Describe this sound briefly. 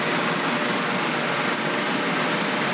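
Steady, loud drone of industrial plant machinery running: an even rush of noise with a low hum and several faint steady tones, without any distinct knocks or changes.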